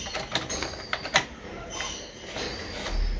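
Stitch-pattern selector knobs and levers of a Brother Pacesetter sewing machine being turned and set by hand: a series of irregular mechanical clicks, with a short low rumble near the end.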